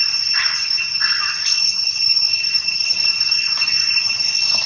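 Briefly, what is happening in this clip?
Steady, high-pitched insect trill, with a few brief soft rustles now and then.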